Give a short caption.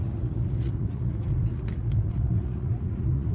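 Steady low mechanical hum, unchanging in pitch, with a few faint clicks over it.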